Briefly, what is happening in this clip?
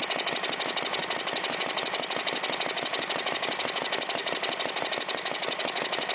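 A 1936 Briggs & Stratton WM single-cylinder engine.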